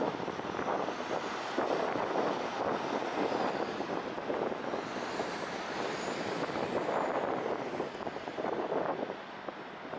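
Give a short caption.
Road traffic: cars and trucks passing, a steady rumble that swells and fades several times as vehicles go by.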